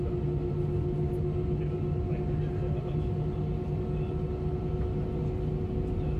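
Cabin noise of an Airbus A320-232 taxiing, heard from a window seat over the wing: its IAE V2500 turbofans running at taxi power give a steady low rumble with a steady hum over it.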